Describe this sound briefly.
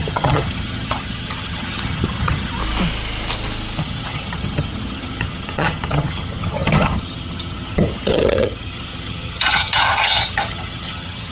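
Scattered knocks, clicks and scrapes of someone moving about and handling things, over a steady low rumble.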